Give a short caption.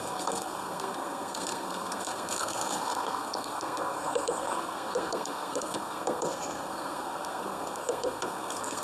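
Great spotted woodpecker pecking at suet in a plastic mesh feeder bag.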